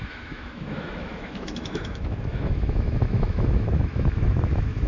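Mountain bike riding along a wet trail: rattling and knocking over rough ground with wind rumble on the microphone, getting louder from about three seconds in, and a short run of sharp clicks about two seconds in.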